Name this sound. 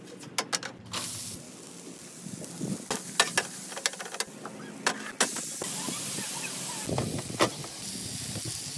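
griddle sizzle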